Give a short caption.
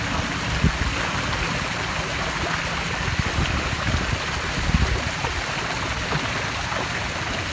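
Steady rush of moving water with a faint low steady hum underneath.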